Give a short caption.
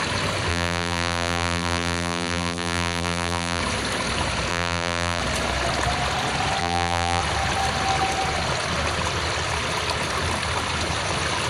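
Steady trickle and rush of flowing water in a flooded rice paddy.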